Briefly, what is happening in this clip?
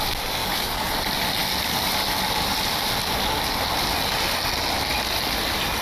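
Gusty wind buffeting the microphone, a rumbling rush that swells and eases.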